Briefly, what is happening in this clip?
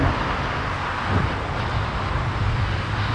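Wind rushing over a GoPro's microphone as a fixed-gear bicycle is ridden at speed, with road noise and city traffic underneath.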